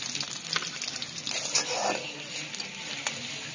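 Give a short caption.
Fried hilsa fish pieces sizzling in hot oil in a metal kadai, while a steel spatula scrapes and clicks against the pan as the pieces are lifted out.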